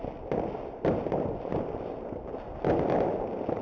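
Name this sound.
fireworks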